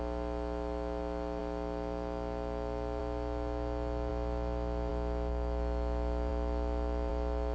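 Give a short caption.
Steady electrical mains hum with a buzzy stack of overtones.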